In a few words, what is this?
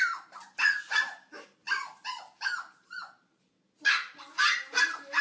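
dog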